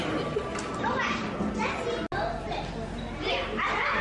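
Indistinct chatter of several voices in a busy room, children's voices possibly among them, with a sudden brief cut in the audio a little past two seconds in.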